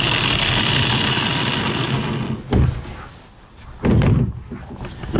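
Corded angle grinder with an 80-grit sanding flap disc running down after being switched off and set on the table, its whir fading away over about two and a half seconds. Then a few sharp knocks and thumps as a bar clamp and the wooden handle are handled on the table, the loudest about four seconds in.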